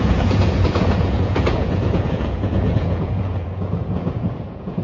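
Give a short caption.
A red Anpanman-liveried train passing on the track.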